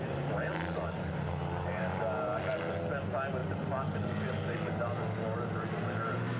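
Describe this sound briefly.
A pack of Hornet-class dirt-track cars, small four-cylinder compacts, running together as the field rolls around the track. Several engine notes overlap in a steady drone.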